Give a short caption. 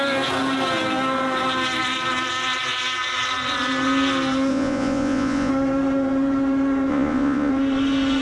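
Polaris two-stroke snowmobiles launching at full throttle in a drag race.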